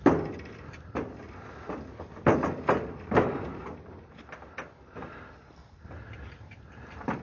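Hooves of horses shifting inside a metal stock trailer, knocking and clanging on its floor and sides in about ten irregular hard knocks with short ringing after them.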